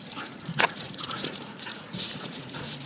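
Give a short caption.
Dogs, among them an Alaskan Malamute, playing on concrete: paws scuffing and claws clicking.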